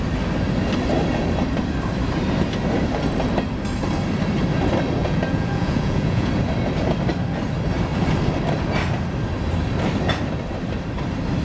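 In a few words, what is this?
freight train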